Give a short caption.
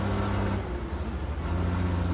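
Heavy diesel engine of an old Komatsu crawler bulldozer running under load while pushing dirt.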